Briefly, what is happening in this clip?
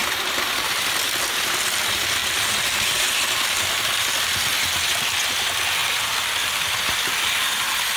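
Märklin HO-scale SNCF BB 9278 electric locomotive model hauling stainless-steel express coaches, giving a steady rolling noise of motor and wheels on the track.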